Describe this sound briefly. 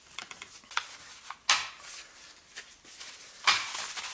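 Paper shop towel rubbing and scrubbing over a plastic ride-on toy body panel in irregular strokes, wiping off sticker glue residue with solvent, with a few light knocks and scrapes as the plastic panels are handled on a steel workbench.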